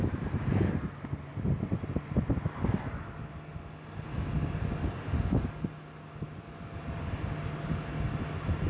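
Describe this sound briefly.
A car in motion, with road and wind noise heard from inside.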